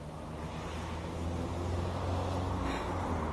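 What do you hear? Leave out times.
Road traffic.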